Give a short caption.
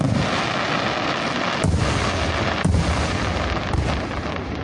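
Aerial firework shells bursting in a professional display: about a dozen sharp bangs at irregular intervals, with a steady din between them.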